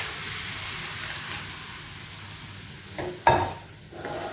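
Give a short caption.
Pancake batter sizzling in hot cooking oil as it is poured onto a non-stick pan.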